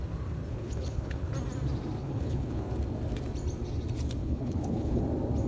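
Insects buzzing close by over a steady low rustle, with several short high chirps scattered through.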